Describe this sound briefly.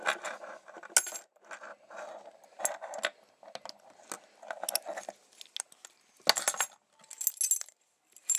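Lock pick and tension wrench working in the keyway of a Yale 50mm padlock during single-pin picking: long spells of metallic scratching and rattling, with sharp clicks and clinks between them.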